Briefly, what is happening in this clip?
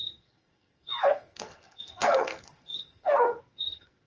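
Caged grey francolin (Irani gora teetar) calling: a string of short, sharp clucking notes.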